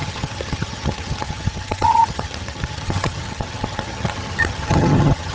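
Old film-leader countdown effect: the hiss of a worn film soundtrack, crackling with irregular clicks and pops, a few short beeps, and a brief rumble about four and a half seconds in.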